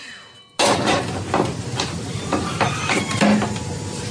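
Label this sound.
miter saw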